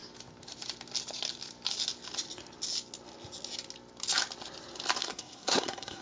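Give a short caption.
Foil wrapper of a football trading-card pack crinkling and tearing as it is ripped open by hand.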